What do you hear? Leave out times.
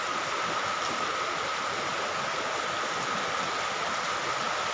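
Heavy rain falling steadily, a constant downpour hissing on muddy ground, puddles and foliage.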